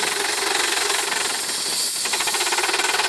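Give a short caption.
Steam traction engine working under load pulling a gang plough, its exhaust chuffing in rapid, steady beats with a hiss of steam.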